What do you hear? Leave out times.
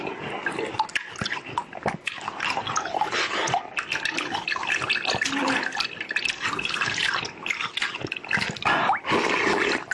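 A thin plastic water bottle crackling and crinkling as it is squeezed and peeled off the frozen block of ice inside, with wet cracking and dripping.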